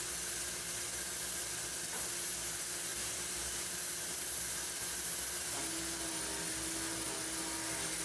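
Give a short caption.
Steady background hum and hiss of room noise.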